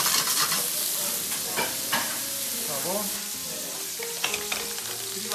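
Shrimp, tomato and onion sizzling as they are stir-fried in a frying pan, with a utensil scraping and knocking against the pan, the sharpest knocks about one and a half seconds in.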